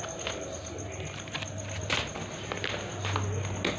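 Kittens' paws tapping and scuffing on large sheets of paper as they play, with three sharper clicks in the second half.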